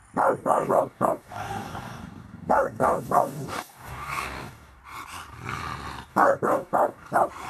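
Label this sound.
dog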